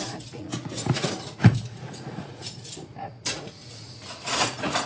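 Items being handled on a kitchen counter: light clinks, rustles and knocks, with one sharp knock about one and a half seconds in.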